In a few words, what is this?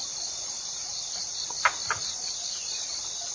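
insects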